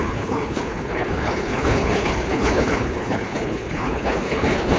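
New York City subway train running past a station platform: a steady rumble of wheels on rails, with repeated clacks as the wheels cross rail joints.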